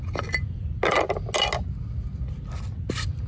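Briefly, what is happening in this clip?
Irregular clicks, knocks and short scrapes of cooking utensils and ingredients being handled during food preparation, over a steady low background rumble.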